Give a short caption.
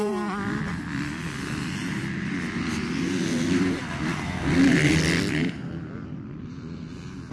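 Motocross bike passing close at high revs.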